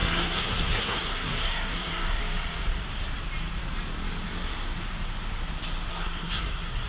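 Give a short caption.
Motorcycle ride: the engine runs under steady wind noise on the microphone.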